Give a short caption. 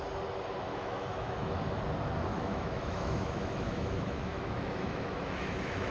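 Beechcraft B200C Super King Air's two Pratt & Whitney PT6A-42 turboprop engines and propellers at taxi power: a steady drone made of several steady pitches, growing louder as the aircraft taxis closer.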